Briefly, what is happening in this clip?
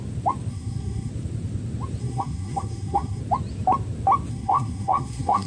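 White-breasted waterhen calling.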